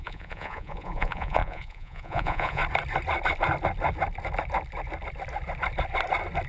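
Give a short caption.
Underwater sound picked up by the diver's camera. Faint scattered clicks.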